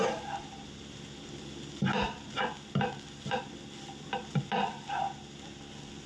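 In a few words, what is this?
spatula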